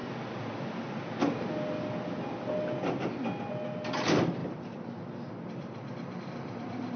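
Passenger doors of a JR East E233-7000 series Saikyo Line car closing at a station stop. A few clicks and short tones come before a loud clunk a little after four seconds in as the doors shut, over the steady hum of the stopped train.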